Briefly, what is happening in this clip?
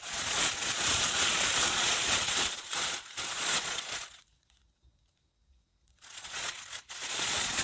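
Clear plastic sheet crinkling loudly as it is handled, in two long spells with a short pause between.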